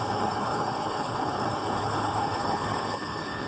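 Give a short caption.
Helicopter heard from inside its cabin: steady, loud engine and transmission noise with a high whine running through it.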